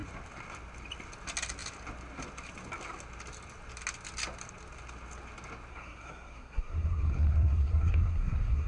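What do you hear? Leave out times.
Hirl bioshredder mixing compost: woody garden waste and twigs crackling and splintering as the rotor churns them with soil.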